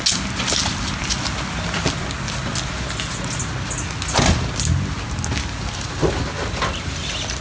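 A single sharp, heavy thump from the hearse about four and a half seconds in as a casket is slid out of its rear bay, over a steady low hum and a few light knocks.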